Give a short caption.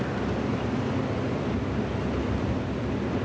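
Dense, steady low rumbling noise from a large mosque congregation moving down into prostration after the imam's call.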